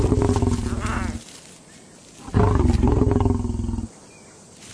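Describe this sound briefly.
Adult male lion growling in long, deep, gruff bouts, again and again with short pauses between.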